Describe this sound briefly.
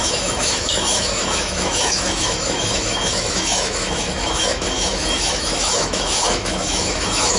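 Hot sugar syrup in a kadai, cooked to one-string consistency, hissing and bubbling steadily as gram flour is poured in and stirred with a steel ladle, with light scrapes of the ladle on the pan.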